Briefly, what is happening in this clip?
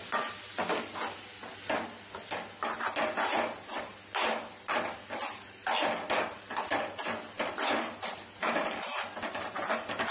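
Spatula scraping and knocking in a kadai as grated coconut is stirred into hot syrup.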